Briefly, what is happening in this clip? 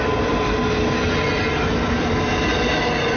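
Double-stack intermodal well cars rolling past.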